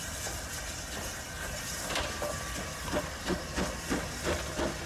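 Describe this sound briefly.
USATC S160 2-8-0 steam locomotive working a train of coaches, with a steady hiss of steam.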